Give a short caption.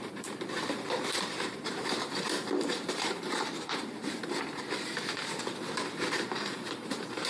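Stiff cardstock pieces of a paper IQ lamp rustling, crinkling and clicking as hands bend and slot them together.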